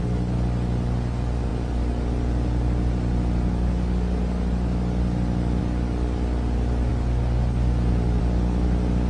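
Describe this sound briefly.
Steady low droning hum made of several held low tones over a faint hiss.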